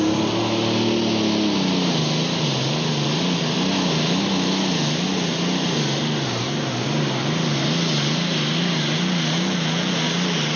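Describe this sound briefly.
Allis-Chalmers super stock pulling tractor's engine running flat out under load.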